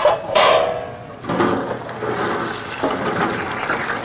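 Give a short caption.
Frozen fries going into 350 °F oil in electric commercial deep fryers.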